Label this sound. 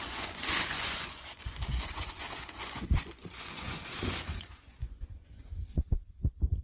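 tissue paper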